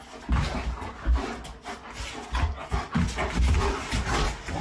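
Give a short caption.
Dogs play-fighting: scuffling with irregular thumps of paws and bodies on the floor.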